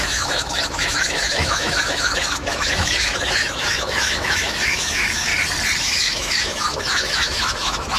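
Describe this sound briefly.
Water spraying steadily from a handheld hose nozzle into a wet dog's thick coat and onto the tub's floor grate, a continuous hiss.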